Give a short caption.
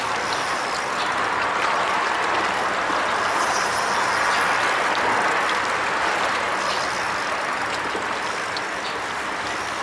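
Small waves lapping and washing against shoreline rocks.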